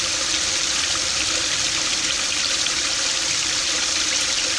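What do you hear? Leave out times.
Small stream pouring over a low weir into a pool: steady splashing and trickling of falling water.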